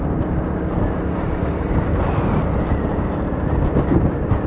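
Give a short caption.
Motorcycle engine running steadily while riding at road speed, with wind noise on the camera microphone.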